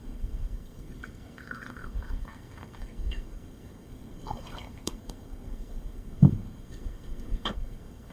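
White rum poured from a bottle into a small jigger, a faint trickle, followed by several light clicks and one knock of glass and bottle being handled and set down.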